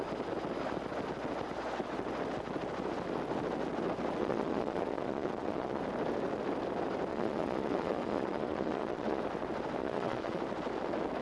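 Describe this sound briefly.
Steady engine and rotor noise of a helicopter in flight, picked up by the camera on board.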